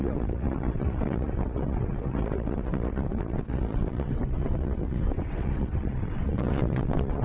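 Wind buffeting the microphone on a moving motorcycle: a loud, steady rush of low rumbling noise, with a stronger gust about six and a half seconds in.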